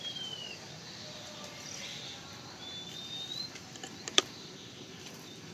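Two thin bird whistles from the aviary, the first falling in pitch at the start and the second rising about two and a half seconds in. A single sharp click about four seconds in is the loudest sound.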